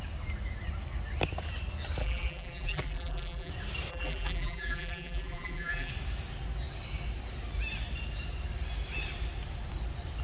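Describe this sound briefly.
Forest ambience: birds chirping in short scattered calls over a steady high insect drone, with a constant low rumble underneath.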